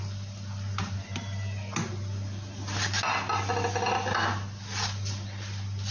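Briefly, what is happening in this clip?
A few clinks and knocks of utensils against the pan and dishes.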